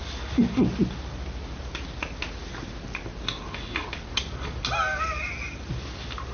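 Close-up mouth noises of a man chewing bread: scattered wet clicks and smacks, with a few low, strong pulses about half a second in. A brief wavering, squeaky pitched sound comes a little after four and a half seconds in.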